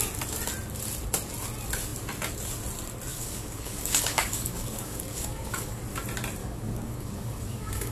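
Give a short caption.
Scissors snipping and hands handling a parcel's plastic bubble-wrap packaging: scattered irregular snips, crinkles and crackles.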